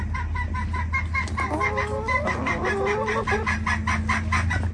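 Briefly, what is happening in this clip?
Chickens clucking.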